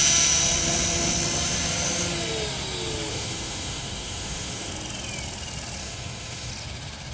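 Scale RC MD500D model helicopter spooling down on the ground after landing: a high motor whine cuts off about two seconds in, and the rotor sound falls in pitch and fades away.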